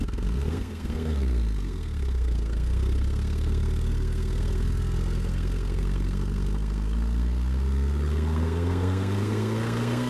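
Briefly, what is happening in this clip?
1964 Volkswagen Type 2 Microbus's air-cooled flat-four engine pulling uphill under load. The revs climb steadily.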